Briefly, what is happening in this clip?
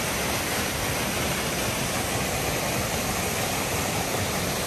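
Waterfall pouring off a rock cliff into a shallow plunge pool.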